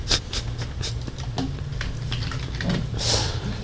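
Light, irregular tapping on a laptop keyboard over a steady low room hum, with a short breathy hiss a little after three seconds in.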